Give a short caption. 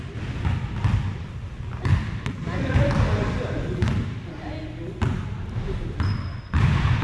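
A basketball being dribbled on a hardwood gym floor in a large gymnasium: a run of sharp, unevenly spaced bounces.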